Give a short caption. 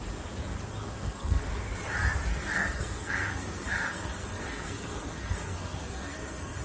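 Crows cawing outside.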